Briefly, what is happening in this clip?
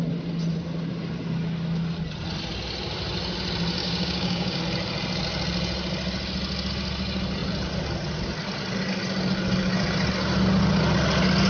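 Car engines running at low speed as show cars drive slowly by, the engine note shifting now and then.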